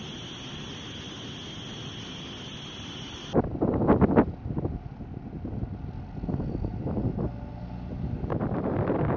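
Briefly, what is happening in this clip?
B-1B Lancer bomber running on the flight line: a steady turbine whine whose pitch jumps several times.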